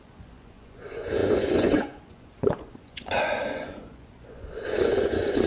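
A person slurping ramen broth straight from the rim of a thin aluminium pot: three long slurps, with a couple of short gulps between the first two.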